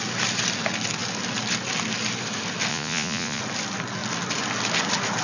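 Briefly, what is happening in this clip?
Steady background hum and noise of a street food stall, with scattered light rustling and crinkling as a crepe is rolled and wrapped in a paper cone.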